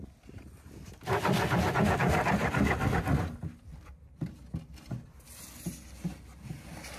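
Homemade wooden sifter box with a wire-mesh screen being shaken back and forth, dirt and clods rattling across the mesh in a burst of quick, even shakes lasting about two seconds. After that come softer scattered knocks as the shaking eases.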